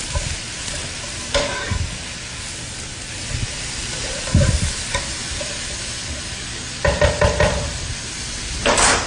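Sliced mushrooms sizzling in olive oil in a pan over high heat, sweating as their moisture cooks out. A utensil knocks against the pan several times as they are stirred, most often near the end.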